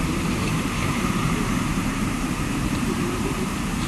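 Low, steady rumble of street traffic, with cars driving past. A sharp click sounds near the end.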